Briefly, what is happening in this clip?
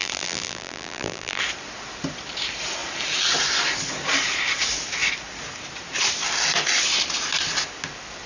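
A sheet of A4 paper handled and folded by hand on a table: irregular rustling and sliding, broken by short sharp clicks as the folds are pressed and creased flat with the fingers.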